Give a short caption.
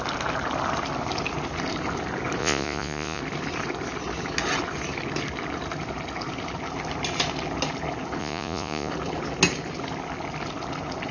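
Pot of green beans and potatoes at a boil: a steady bubbling, with a few short sharp clicks scattered through.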